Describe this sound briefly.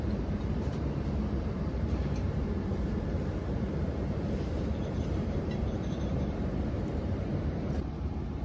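Airliner cabin noise at cruise: a steady low rumble and rush of air, with a few faint clicks.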